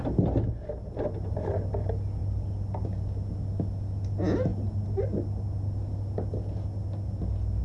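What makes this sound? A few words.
wind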